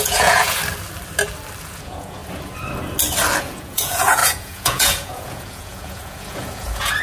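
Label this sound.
frying pan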